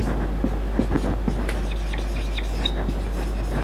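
Marker pen writing on a whiteboard: several short, sharp strokes in the first second and a half as letters are drawn, then fainter scratching.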